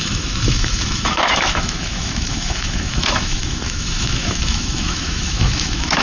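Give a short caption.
Small wood fire of thin sticks burning and crackling, with scattered sharp cracks and pops.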